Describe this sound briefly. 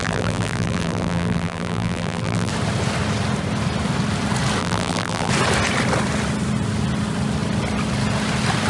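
Sea waves washing onto a beach, with wind gusting on the microphone in the first part.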